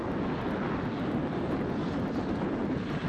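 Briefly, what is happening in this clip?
Aerospatiale AS 332 Super Puma helicopter running on the ground, its twin turboshaft engines and main rotor making a loud, steady noise.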